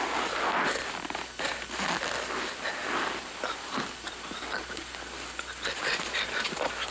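Rustling and scuffling of people moving about, with clothing rustle and shuffling steps broken by irregular small clicks and knocks. The loudest rustle comes about a second in.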